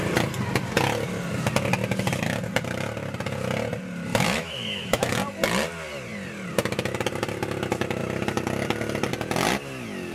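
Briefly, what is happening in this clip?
Trials motorcycle engine revving and blipping at low speed, the revs rising and falling again and again, with sharp clatter and knocks from the bike working over rocks and roots.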